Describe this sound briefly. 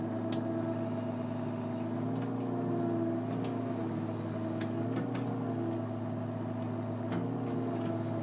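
Volvo excavator's diesel engine running steadily, heard from inside the cab, its drone wavering slightly in pitch at times as the machine is worked. A few sharp clicks or knocks cut through.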